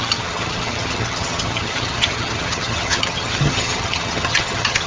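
Close chewing of crunchy strawberry Chocoballs: scattered small crisp clicks and mouth sounds over a steady low electrical hum, with a soft thump about three and a half seconds in.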